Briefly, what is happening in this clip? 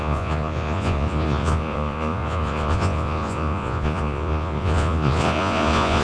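Motorised Trackmaster toy train running along plastic track, its small battery motor whirring steadily with frequent light clicks.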